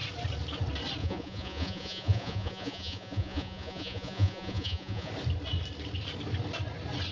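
Chicken momos deep-frying in hot oil in an iron wok, the oil sizzling and crackling steadily, with a continuous low rumble underneath.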